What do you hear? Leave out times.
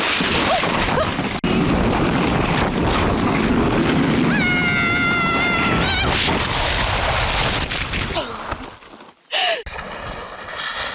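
Plastic sled sliding fast down an icy, crusty snow slope, a dense rumbling rush with wind buffeting the action camera's microphone.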